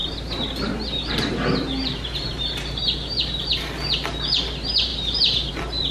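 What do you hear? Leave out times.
Day-old baby chicks peeping continuously.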